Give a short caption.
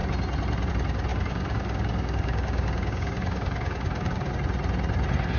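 Massey Ferguson 491 tractor's diesel engine running steadily.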